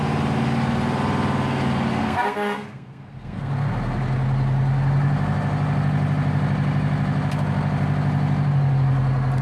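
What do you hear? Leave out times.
Detroit Diesel 8V71N two-stroke V8 heard from inside the fire truck's cab, pulling away under throttle.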